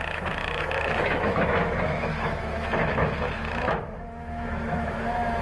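Caterpillar hydraulic excavator working: its diesel engine runs steadily under scattered clatter and knocks as it swings back from the dump truck and digs into loose coal. A sharp click comes about three and a half seconds in, followed by a steady wavering whine.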